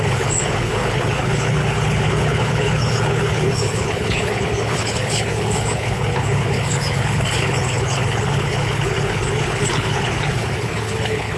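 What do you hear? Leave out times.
Diesel engines running steadily: a dump truck tipping its bed to unload soil, with a small Komatsu bulldozer also running.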